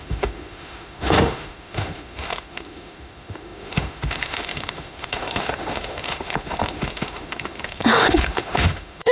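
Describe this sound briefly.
Plastic wrapping on a pack of toilet paper rolls crinkling and rustling as the rolls are handled, in scattered soft bursts.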